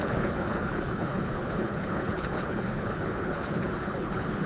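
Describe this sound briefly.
Steady rushing noise of wind and bicycle tyres on asphalt during a fast downhill ride.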